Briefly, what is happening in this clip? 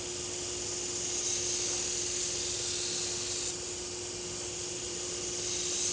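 Belt grinder running with a steady motor hum while a thin steel Takeda nakiri blade is pressed to the abrasive belt in repeated passes.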